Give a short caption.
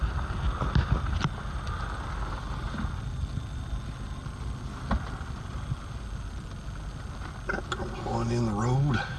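Low steady rumble of a car idling, heard from inside the cabin.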